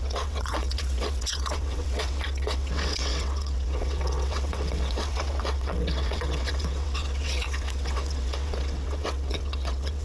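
A person chewing food close to the microphone: many short wet clicks and crunches. A steady low hum runs underneath and stops just before the end.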